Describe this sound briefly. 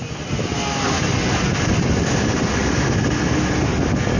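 Takeuchi TB290 excavator's diesel engine running hard while the boom and bucket dig dirt.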